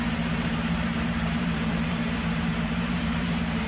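Steady low machine hum with an even hiss behind it, unchanging throughout.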